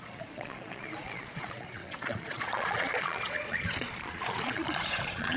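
A coracle being paddled along a river: the paddle blade splashes and pulls through the water while water rushes and sloshes along the hull. The splashing comes strongest about two and a half seconds in and again near the end.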